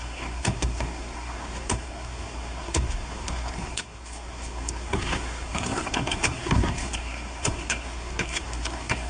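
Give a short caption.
Plastic wiring connectors being pushed and snapped into the back of a pickup's instrument cluster, with plastic rustling and rubbing as the harness and cluster are handled. A dozen or so sharp clicks are scattered through it, irregularly spaced.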